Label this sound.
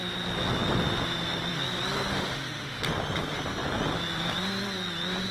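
quadcopter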